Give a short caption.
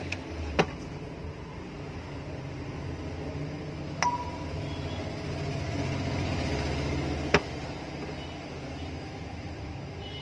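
Metal parts of a mixer grinder motor being handled as its armature is taken out.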